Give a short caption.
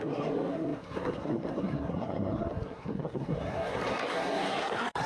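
Skateboard wheels rolling and carving over a concrete bowl, with a few sharp clacks of the board.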